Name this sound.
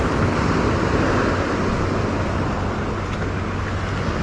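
sea waves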